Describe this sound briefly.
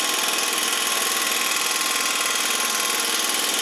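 Impact wrench hammering continuously on the forcing screw of a hub-bearing press, driving a pressed-in front wheel hub bearing out of its steering knuckle.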